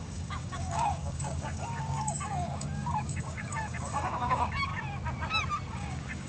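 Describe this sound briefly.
Many birds calling throughout in short, harsh, honk-like calls.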